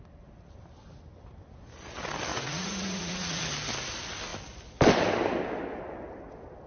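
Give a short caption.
Three firecrackers go off one after another.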